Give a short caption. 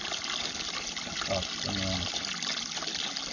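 Steady trickle of running water with a constant hiss.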